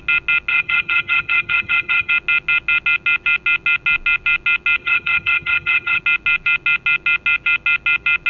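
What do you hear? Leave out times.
Telephone off-hook warning tone.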